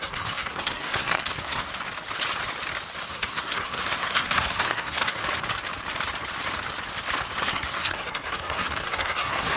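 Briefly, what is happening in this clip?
Gale-force storm wind: a loud, continuous rushing hiss that swells and eases with the gusts.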